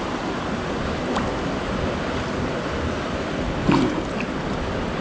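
Steady rushing noise of a river running high after rain, with a brief soft low sound about three and a half seconds in.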